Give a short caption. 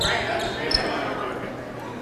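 Echoing gymnasium sound of a basketball game in play: a basketball bouncing on the hardwood court and indistinct voices of players and spectators.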